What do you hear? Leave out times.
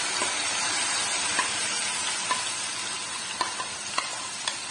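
Yogurt-marinated chicken hitting hot ghee in a stainless steel frying pan.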